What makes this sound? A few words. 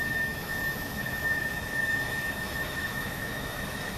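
engine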